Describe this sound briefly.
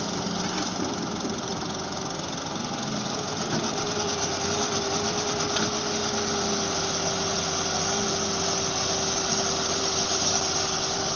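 Halla 130W wheeled excavator's diesel engine running steadily under working load as it digs and dumps soil.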